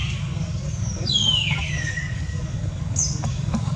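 Baby long-tailed macaque crying: two high-pitched calls that each slide down in pitch, about a second and a half apart, then a short third call near the end, over a steady low hum.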